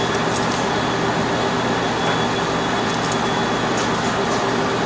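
Steady hum and hiss of kitchen ventilation, with a few faint light scrapes of a small knife trimming the green skin from a globe artichoke's stem.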